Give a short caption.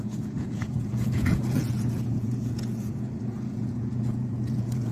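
Steady low hum with scattered light clicks and scratchy rustling in the straw nest of a box of hatching quail eggs.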